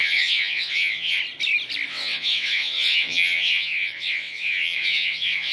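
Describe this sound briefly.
A group of common mynas calling as they fight: a dense, rapid chatter of short calls packed close together.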